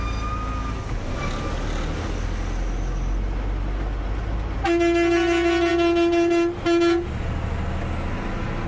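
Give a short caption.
Truck horn sounding two long blasts.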